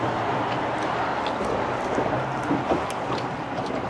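Wind and choppy lake water against a small boat's hull, with a low steady hum that fades in and out.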